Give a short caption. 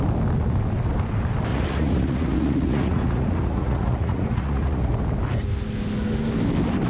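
Snowmobile engine running at speed across open snow, heavily buffeted by wind noise on the microphone.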